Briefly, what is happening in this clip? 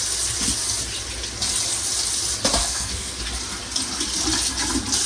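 Kitchen faucet running steadily as raw chicken breasts are rinsed under cold water by hand. There are a couple of brief knocks.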